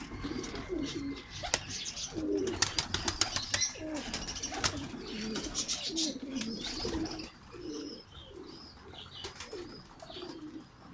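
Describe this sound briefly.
Domestic pigeons cooing in a loft, dense low coos with bursts of wing flapping through the first part, thinning out later.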